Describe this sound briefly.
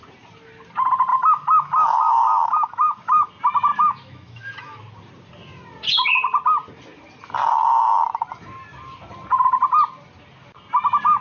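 Caged local zebra dove (perkutut) cooing.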